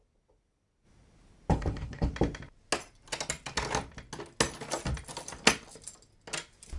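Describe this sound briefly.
Keys jangling and clicking in a front-door lock as the door is unlocked.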